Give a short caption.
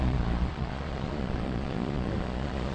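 Sea surf washing against coastal rocks, with wind buffeting the microphone in a steady low rumble.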